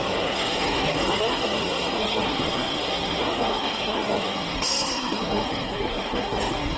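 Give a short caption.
Stockholm metro train pulling out of an underground station.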